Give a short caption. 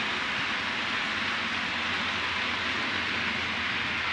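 Model trains rolling along the layout's track and passing each other, making a steady rushing noise of wheels and motors.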